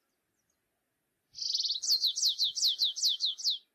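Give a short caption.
Canário-rasteiro (stripe-tailed yellow finch) singing.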